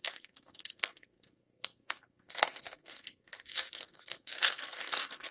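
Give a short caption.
Foil wrapper of an O-Pee-Chee Platinum hockey card pack being torn open and crinkled.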